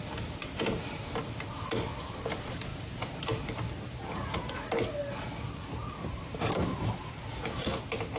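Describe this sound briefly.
Scattered, irregularly spaced sharp clicks and taps of metal and plastic as the positive battery cable clamp is fitted back onto its terminal and tightened with a hand tool.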